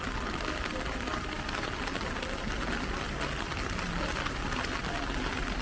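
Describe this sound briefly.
Rain falling steadily: an even hiss dotted with many small drop ticks.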